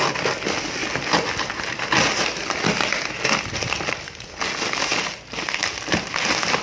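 Black plastic courier bag crinkling and rustling as it is cut open with scissors, with scattered sharp snips and clicks of the blades.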